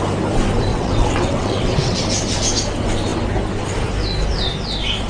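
Caged pet birds chirping, with a few quick falling chirps near the end, over a steady low hum.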